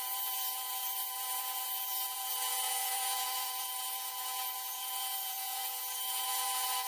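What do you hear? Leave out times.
Workshop tool work on an old chef's knife.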